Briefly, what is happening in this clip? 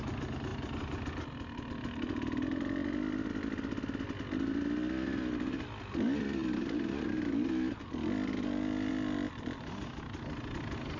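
KTM dirt bike engine under load on a rough climb, its pitch rising and falling again and again as the throttle is opened and rolled off.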